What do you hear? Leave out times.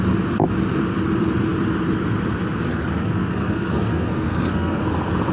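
Steady rumble of distant road traffic with an engine hum wavering in pitch through it, and one sharp click late on.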